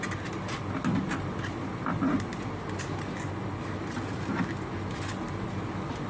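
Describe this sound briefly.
Electrode lead pins being pushed into the output sockets of an interferential therapy unit: a handful of light, separate clicks over a steady background hum.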